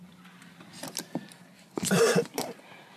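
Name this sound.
cough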